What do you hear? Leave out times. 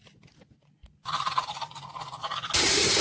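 De'Longhi electric kettle coming to the boil with a rising rushing hiss.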